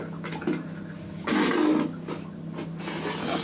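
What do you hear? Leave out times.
A small metal trowel spreading tile adhesive over a bare concrete floor.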